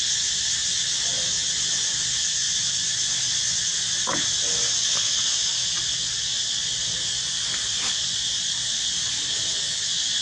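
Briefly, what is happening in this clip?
A steady, high-pitched chorus of insects in the background.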